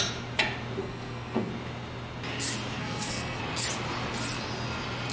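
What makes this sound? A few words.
hand tools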